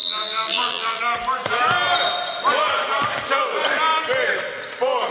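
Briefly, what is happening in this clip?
Basketball sneakers squeaking again and again on a hardwood gym floor as players cut and change direction, with a basketball being dribbled.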